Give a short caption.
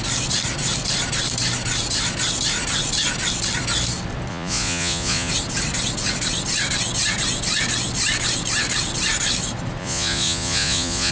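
Steel chef's knife blade scraped back and forth across a wetted whetstone in quick, steady rasping strokes: the edge being sharpened.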